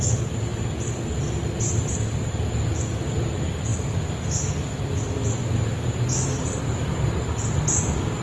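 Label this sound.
chirping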